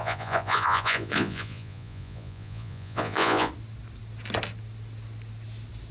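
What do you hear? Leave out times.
Handling of small plastic containers and slime toppings: sprinkles poured into a glass dish, a container lid twisted off, and short rustles and clatters in several separate clusters. A steady low hum runs underneath.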